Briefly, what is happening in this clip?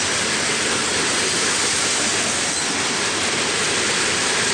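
Freight train of hopper cars rolling past close by: a steady rush and rumble of steel wheels on rail.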